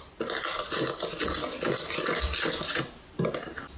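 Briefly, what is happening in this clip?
A steel spoon stirring spices and oil into a thick paste in a ceramic bowl, scraping and clinking against the bowl in quick, uneven strokes with a couple of short pauses.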